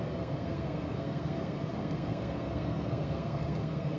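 Steady low background hum, even in level throughout, with no clicks or other events.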